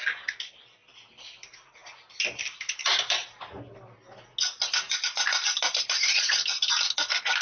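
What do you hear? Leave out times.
Eggs knocked against a stainless steel bowl and cracked open: a series of separate sharp knocks and shell crackles.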